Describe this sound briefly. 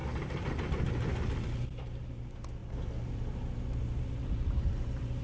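Hydraulic excavator diesel engine working under load, with the bucket scraping and clattering through broken concrete rubble and soil.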